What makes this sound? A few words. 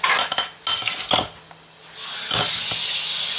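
spoon and bowl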